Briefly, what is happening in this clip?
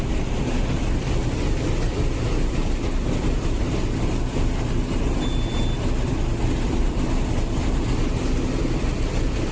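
Corn harvester running steadily while it cuts standing corn, heard from inside its cab as a loud, even machine noise.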